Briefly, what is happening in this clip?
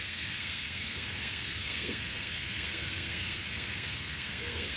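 Freight train's covered hopper cars rolling steadily past: a continuous rumble of steel wheels on rail with a bright hiss and faint high-pitched ringing tones over it.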